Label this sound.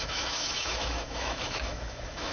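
pizza peel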